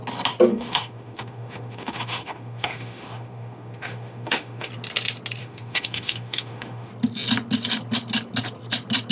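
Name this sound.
knife chopping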